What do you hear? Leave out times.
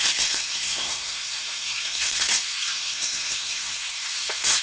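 Cupfuls poured from a cup into a hot pot of browned chicken, the contents hissing and sizzling in four short bursts.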